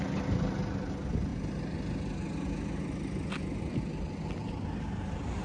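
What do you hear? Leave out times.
Diesel engine of a backhoe loader running steadily at low revs.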